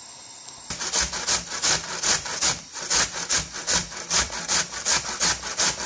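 Onion being grated on a metal box cheese grater: a steady rhythm of rasping strokes, about two and a half a second, starting about half a second in and stopping near the end.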